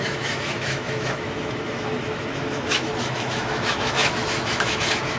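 Small paring knife sawing slowly through a large Castellano tomato over a wooden cutting board: faint rasping strokes, with a few light ticks, over a steady low hum.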